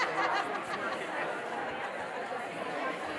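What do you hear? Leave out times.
Many people talking at once: a steady din of overlapping conversation from an audience working in small groups.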